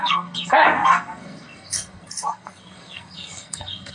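One short, louder call about a second in, then faint high chirping of birds.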